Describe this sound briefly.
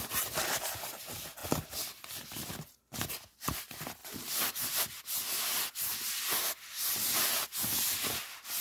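Fingers rubbing and crumpling a thin white foam sheet.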